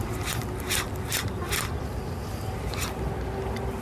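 A series of sharp ticks, about two to three a second, thinning out after about two seconds with one more near three seconds in, over a steady outdoor hiss.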